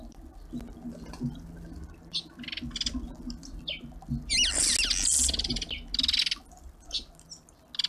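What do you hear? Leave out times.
Small birds at a feeder chirping and calling: a steady run of short, sharp chirps.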